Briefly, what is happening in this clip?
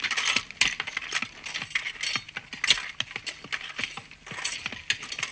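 Irregular metallic clinks and knocks of hand tools striking a railway track under repair.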